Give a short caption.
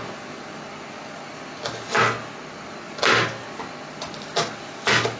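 Kitchen knife slicing garlic and shallots on a plastic cutting board: single sharp knocks of the blade against the board, about ten of them at an unhurried, uneven pace.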